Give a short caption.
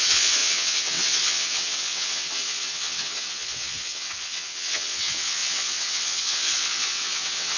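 BBQ-sauced chicken pieces sizzling on a grill grate: a continuous hiss of fat and sauce that swells and fades, with a few sharp pops.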